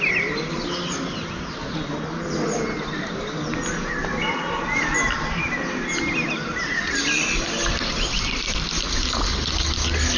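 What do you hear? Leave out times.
Birds singing and calling outdoors, with thin high chirps over lower, repeated arching calls.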